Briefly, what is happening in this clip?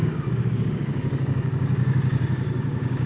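Moto Guzzi V100 Mandello's 1042 cc transverse V-twin running at low revs in slow traffic, a steady rhythmic engine pulse.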